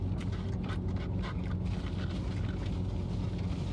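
Steady low hum of a car running, heard inside the cabin, with scattered clicks and scrapes of food containers and plastic utensils being handled during eating, mostly in the first couple of seconds.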